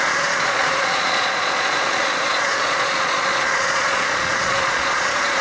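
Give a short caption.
Handheld angle grinder with an abrasive disc grinding a steel workpiece: a few short touches.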